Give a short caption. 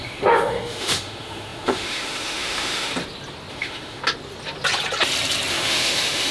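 Birds chirping now and then over a quiet outdoor background.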